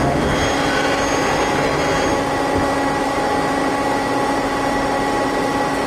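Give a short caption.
Mazak CNC lathe running a tapping cycle with a floating tap holder.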